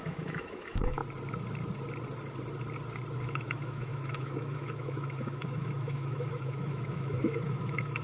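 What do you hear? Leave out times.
Underwater ambience picked up by a camera in a dive housing: a steady low hum, broken by three sharp knocks spread through it.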